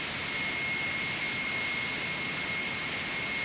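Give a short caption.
Large power-plant engine running steadily on a test run, a loud unchanging engine-room noise with a high steady whine over it.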